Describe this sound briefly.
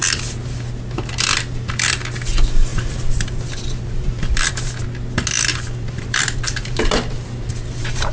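Tombow adhesive tape runner drawn across paper again and again, laying down strips of glue.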